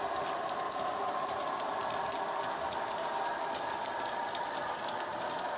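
Model railway wagons rolling past on the track, their wheels giving a run of light clicks over the rail joints. Under them runs the steady diesel engine sound of the Heljan Class 58 locomotive, played by its Howes sound decoder through a 25x25x7 mm bass-reflex speaker.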